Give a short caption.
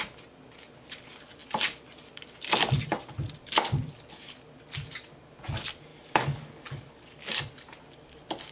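Kitchen knife chopping cabbage leaves on a plastic cutting board.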